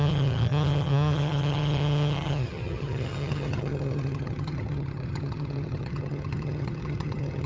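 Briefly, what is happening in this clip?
Gas chainsaw bucking felled tree trunks, its engine revving up and down repeatedly as it cuts and eases off.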